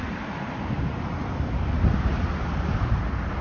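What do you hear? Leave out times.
Wind buffeting the microphone: an uneven low rumble over a steady rush of air.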